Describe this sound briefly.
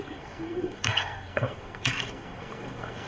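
Close-up eating sounds: about half a dozen sharp clicks and crunches, spaced unevenly, from a metal spoon working a plate of crunchy chatpate and from mouthfuls being chewed.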